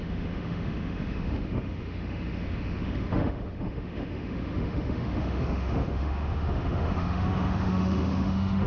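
Motorbike engine running on the move, with wind buffeting the microphone. In the second half the engine note rises and gets a little louder as the bike speeds up.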